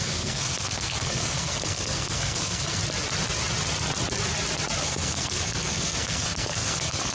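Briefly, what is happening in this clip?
Steady rain falling on tree leaves, with frequent sharp drips throughout.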